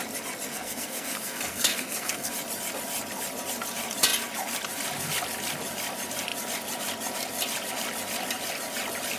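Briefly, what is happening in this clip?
A whisk stirring and scraping around the inside of a large stainless-steel stockpot, clinking against the sides, as warm water is whisked into a light roux.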